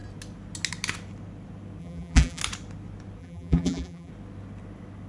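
Parkside ferrule crimping pliers clicking as they crimp a blue 2.5 mm² wire end ferrule onto a wire. There is a quick run of light clicks about half a second in, then sharper clicks near two and a half and three and a half seconds in.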